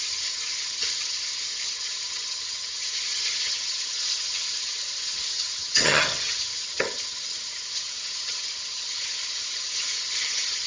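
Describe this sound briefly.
Food frying in a pan on the stove, a steady sizzle.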